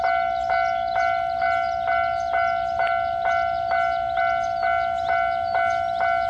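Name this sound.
freight train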